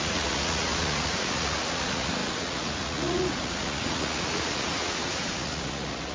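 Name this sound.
water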